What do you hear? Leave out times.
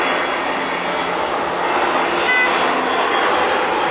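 Boeing 737-400's CFM56-3 turbofan engines at take-off thrust during the take-off roll: a steady whine over a rushing noise.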